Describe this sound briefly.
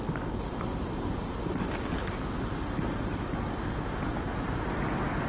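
Scattered light ticks and taps over a steady hiss and a constant high whine from an old camcorder recording.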